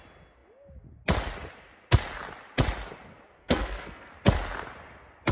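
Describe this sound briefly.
An AK-47 rifle firing 7.62×39mm rounds as single shots to empty the magazine: about twenty sharp reports, each trailing off in a long echo.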